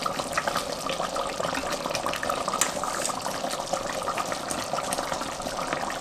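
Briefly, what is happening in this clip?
Chicken and onion stew (yahni) simmering in a steel pot, its thickened broth bubbling steadily with many small pops.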